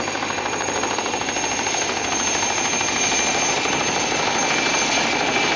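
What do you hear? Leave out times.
PZL-Świdnik Mi-2 helicopter in flight: rotor thrum with the steady high whine of its twin turboshaft engines.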